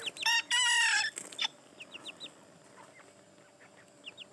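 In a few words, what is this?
rooster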